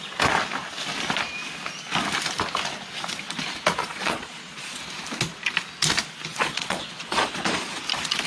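Footsteps through forest undergrowth: irregular crunching of leaf litter and snapping of small twigs underfoot.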